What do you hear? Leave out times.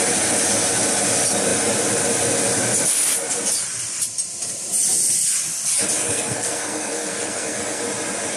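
Automatic tissue-roll wrapping machine for 6- and 12-roll packs of toilet paper and kitchen towel running: a steady, dense mechanical noise with hiss.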